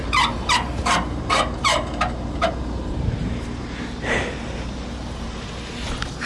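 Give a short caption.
Garden hose water spraying inside a stainless-steel tank, washing residue off its walls.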